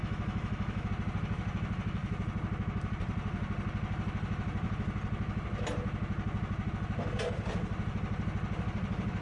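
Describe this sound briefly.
The Woodland Mills HM130 sawmill's 14 hp Kohler engine running steadily, with several sharp knocks scattered through.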